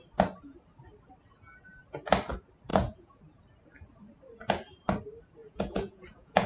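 Computer mouse clicking in small clusters of two to four clicks with short pauses between, as parts are picked and the view is turned in CAD software.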